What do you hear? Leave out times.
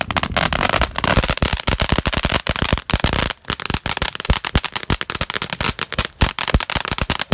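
Warrior Teepee cone firework fountain burning.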